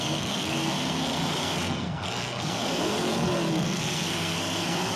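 Demolition-derby pickup trucks' engines revving hard under load, a loud steady wash of engine noise with the pitch wavering up and down.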